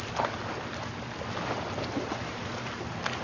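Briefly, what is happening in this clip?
Lakeshore ambience: wind on the microphone over small waves lapping at the shore, with a steady low hum underneath and scattered faint ticks.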